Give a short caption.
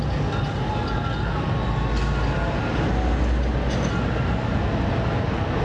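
Steady background noise of motor vehicles running.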